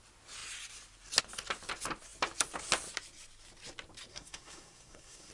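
A folded sheet of printer paper rustling and crackling as it is handled and opened out. Sharp crinkles come thickest between about a half and three seconds in.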